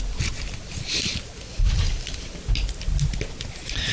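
Light scattered clicks and rustles of trading cards and plastic card holders being handled and shuffled on a table.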